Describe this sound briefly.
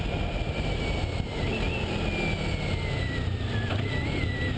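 Honda ST1300's V4 engine, fitted with Staintune mufflers, recorded on board while riding.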